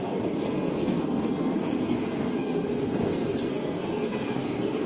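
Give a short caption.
Empty freight flatcars rolling past at speed: a loud, steady rumble and rattle of steel wheels on rail, with a clickety-clack that does not let up.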